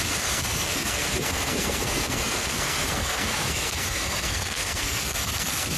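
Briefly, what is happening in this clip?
Shallow beck water rushing over a stepped stone weir and its riffles.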